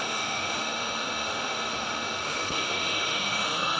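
Ecovacs Deebot T9 robot vacuum running, a steady hum with a faint whine as it turns on the spot, with a single click about two-thirds of the way in. Spinning clockwise instead of driving forward is the symptom of a faulty anti-drop (cliff) sensor.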